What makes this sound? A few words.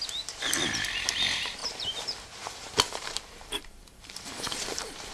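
bird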